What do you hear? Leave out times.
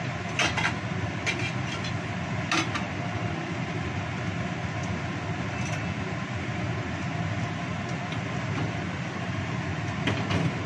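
Kitchen range hood's extractor fan running with a steady whir.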